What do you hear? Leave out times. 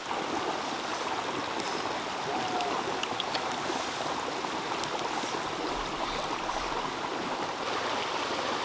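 A small rocky stream running.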